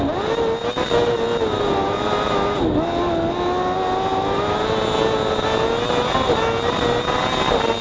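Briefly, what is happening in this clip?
Onboard sound of a kartcross buggy's 600 cc motorcycle engine at high revs, its pitch dipping and climbing again several times with gear changes and lifts off the throttle.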